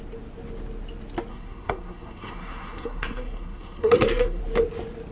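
Hard plastic model kit parts being handled, giving scattered light clicks and taps, with a louder cluster of knocks about three and a half seconds in. A faint steady hum runs underneath.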